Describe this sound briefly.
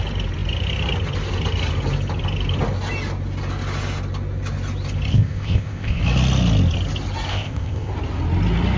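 Heavy diesel engines of earthmoving machinery running steadily.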